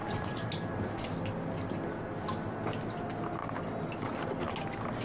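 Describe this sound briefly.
Water seeping from the rock and dripping into a plastic basin of collected water: a handful of single drops plinking at irregular intervals.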